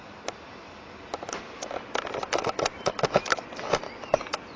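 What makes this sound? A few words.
clicks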